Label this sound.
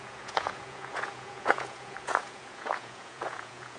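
footsteps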